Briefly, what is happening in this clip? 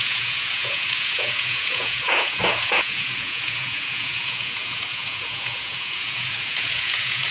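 Chopped onions and chilies frying in oil in a nonstick pan, a steady sizzle stirred with a wooden spoon.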